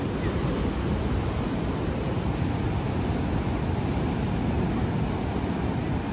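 Steady rushing noise of wind on the microphone, heavy in the low end, cutting in abruptly a moment in.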